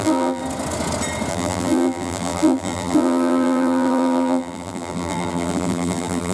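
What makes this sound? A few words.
diesel locomotive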